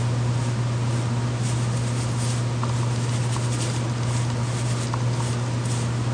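Fingers rubbing and fluffing curly hair: short, soft, scratchy rustles, several a second and uneven, over a steady low hum.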